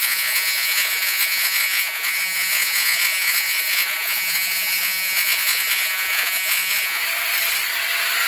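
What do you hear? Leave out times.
Electric angle grinder with an abrasive disc grinding the welded joint of a curved steel blade: a steady, high-pitched whine and grinding noise without a break.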